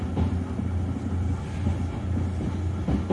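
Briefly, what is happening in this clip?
Kintetsu electric commuter train running, heard from inside the passenger car: a steady low rumble and hum from wheels and motors, with scattered clicks and knocks from the track.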